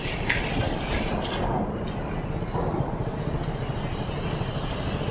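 Motorcycle engine running steadily under way, with tyre and road noise.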